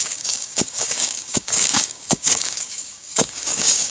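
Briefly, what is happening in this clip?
A digging blade chopping into dry, hard, clumpy soil again and again, about a dozen sharp strikes at an uneven pace, with loosened earth and clods falling between them.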